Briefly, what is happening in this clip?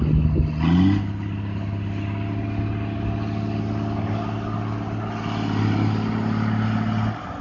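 John Deere tractors' diesel engines working hard under load as they try to pull a tractor out of mud, the engine note rising and falling as they rev.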